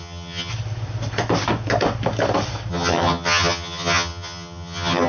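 Paper and cardstock rustling and sliding on a cutting mat as hands handle them, in short irregular strokes over a steady low hum.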